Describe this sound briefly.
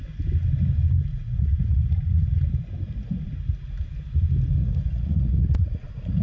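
Muffled underwater sound picked up by a submerged camera.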